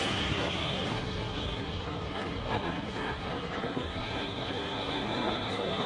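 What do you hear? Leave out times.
Twin-engine jet airliner flying low overhead.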